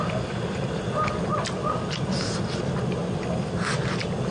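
Steady rumble of a Kovea Camp 1 gas burner's flame under a pot of ramen, with a few sharp metallic clicks as chopsticks and the pot lid are handled about two and four seconds in.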